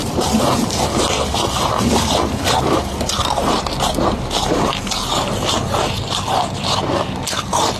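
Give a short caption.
Thick freezer frost being scooped by hand and bitten and chewed.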